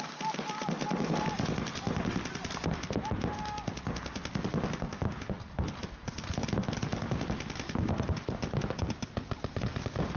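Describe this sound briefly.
Paintball markers firing in rapid strings of shots during a game, with voices calling out between them.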